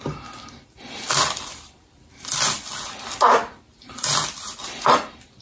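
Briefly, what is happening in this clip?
Kitchen knife chopping chives on a wooden cutting board: irregular knife strikes on the board.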